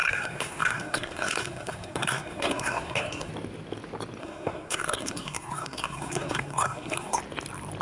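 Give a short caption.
Close-miked eating of cheese pizza: biting into and chewing the charred crust, with crunching and many sharp mouth clicks.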